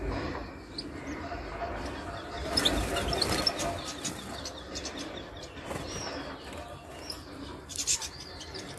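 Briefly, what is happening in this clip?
European goldfinches chirping and twittering.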